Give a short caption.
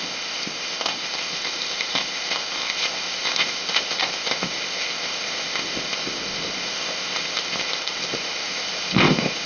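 Handling a grate of PVC pipes over a pit.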